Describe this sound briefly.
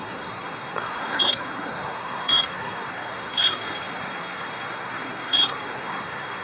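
Car wash pay station keypad beeping as a wash code is keyed in: five short, high beeps at uneven intervals over steady background noise.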